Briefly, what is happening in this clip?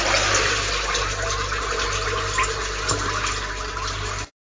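Novec 1230 fire-suppression fluid poured into water held at 55 °C, boiling off on contact.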